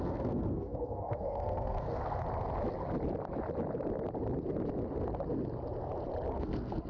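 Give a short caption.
Loud rushing and gurgling of sea water around a moving boat.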